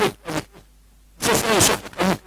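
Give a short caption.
A man speaking in short, choppy phrases, each cut off to dead silence before the next.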